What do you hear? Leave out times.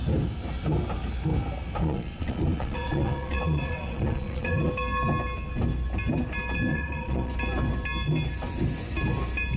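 Steam locomotive (2-8-0 #40) getting under way.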